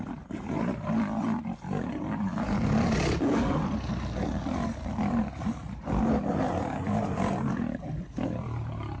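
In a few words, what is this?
big cat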